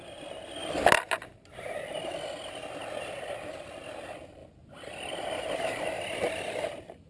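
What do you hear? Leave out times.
ECX Torment 1/18 scale RC short course truck's brushed electric motor and gears whining while its tyres churn through snow, rising and falling with the throttle and cutting out briefly a few times.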